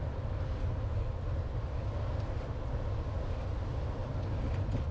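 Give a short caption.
Steady wind rumble on the microphone of a camera riding along on a moving e-bike.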